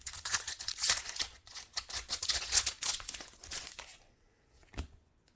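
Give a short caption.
Trading card pack wrappers from a box of 2013 Contenders football being torn open and crinkled, in two longer stretches, with short clicks and rustles of cards being handled in between.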